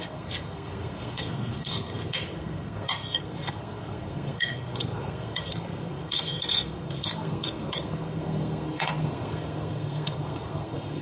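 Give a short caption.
Metal spoon clinking and scraping against ceramic plates as chopped potato and carrot are spooned out, in irregular sharp clinks. A steady low hum runs underneath.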